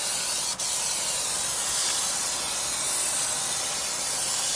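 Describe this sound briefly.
Aerosol can of Plasti Dip rubber coating spraying in long, steady hissing passes as a heavy third coat goes onto a car grille, with a few very short breaks in the spray.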